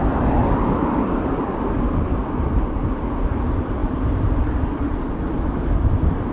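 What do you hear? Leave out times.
Steady road noise from riding a bicycle along a city street: a low rumble of wind and tyres, with car traffic going by and swelling a couple of times.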